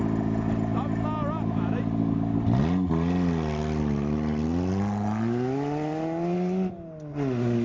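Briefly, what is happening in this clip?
Nissan Sentra's 1.6-litre four-cylinder engine idling.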